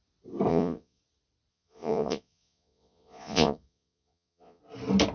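Four American Lock padlocks set down one at a time on a wooden workbench: four short, loud knocks of metal on wood, about a second and a half apart.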